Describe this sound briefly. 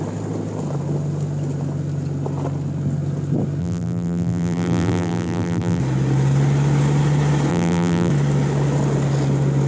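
Mitsubishi Pajero's engine pulling a snowboarder on a tow rope through snow, its revs holding steady and shifting up and down in steps. A steady hiss of wind and snow runs under it.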